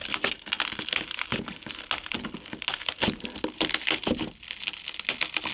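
Shattered textured glass back panel of an Oppo Find N folding phone crackling and crunching as it is peeled up and pried away from its adhesive with a metal pry tool: many small, sharp, irregular cracks.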